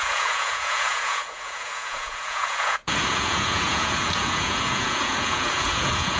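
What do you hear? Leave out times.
Steady rushing of floodwater pouring through a dam spillway.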